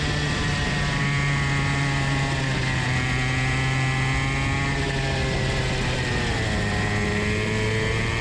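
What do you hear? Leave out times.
Comer C50 50 cc single-cylinder two-stroke kart engine running hard, heard from on board.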